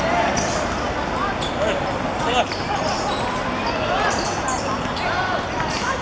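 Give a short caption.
Ball kicks and bounces on a hard court during a youth football match, with players and spectators calling out throughout.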